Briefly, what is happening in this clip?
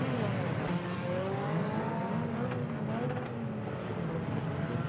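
Many banger racing cars' engines running and revving together, their pitches rising and falling over one another as the cars race and barge into each other on a shale track.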